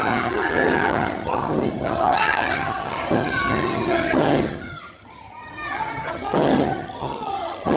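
Two loud smacks of strikes landing between wrestlers in the ring, about halfway through and two seconds later, with fans shouting and calling out around them.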